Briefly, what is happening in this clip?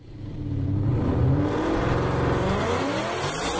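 Turbocharged Ford Mustang GT drag car's V8 at full throttle down the quarter mile.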